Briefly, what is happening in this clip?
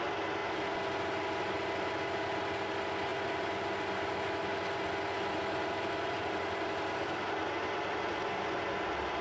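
Metal lathe running with its four-jaw chuck spinning: a steady hum with a whine of several tones.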